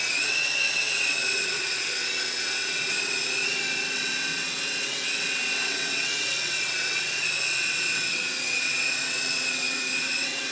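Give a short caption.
Electric motor and rotor whine of a small T642C toy RC helicopter in flight.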